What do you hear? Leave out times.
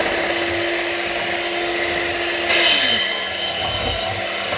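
Electric hand mixer running, its beaters whisking a thin flour-and-water batter in a stainless steel bowl.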